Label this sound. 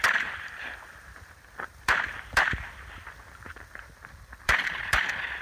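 gunshot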